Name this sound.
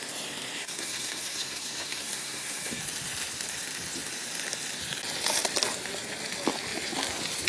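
frying food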